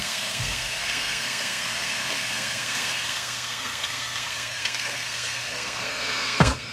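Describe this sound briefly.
Pneumatic tire changer's bead breaker working.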